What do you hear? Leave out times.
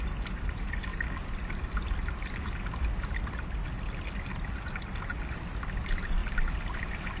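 Small stream trickling and gurgling steadily over stones, with a low rumble underneath.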